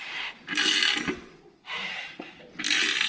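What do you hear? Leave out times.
Honda D16Z6 short block, with new pistons and rods, being turned over by hand in a test spin.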